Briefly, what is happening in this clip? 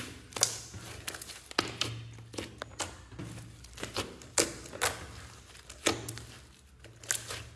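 Hands kneading and pressing a large, glossy batch of mixed slime, making irregular sharp pops and clicks as air caught in the folds bursts.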